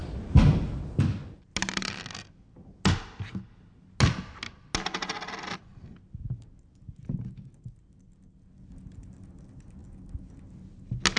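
Backgammon being played on a small wooden board: dice and checkers clattering and clacking down in a series of sharp wooden knocks, with a longer run of rapid rattling about four and a half seconds in, a quieter stretch in the middle, and more clatters near the end.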